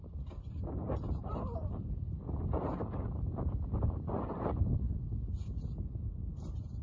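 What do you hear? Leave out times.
Wind buffeting the microphone: a heavy, gusting low rumble.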